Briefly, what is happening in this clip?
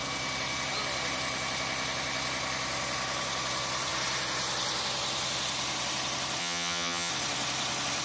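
Mercedes-Benz Actros truck engine running steadily, driving the hydraulics of the Dongyang concrete pump while its outrigger controls are worked.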